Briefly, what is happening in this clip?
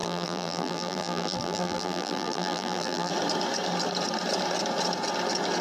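Hayward TigerShark robotic pool cleaner running at the waterline.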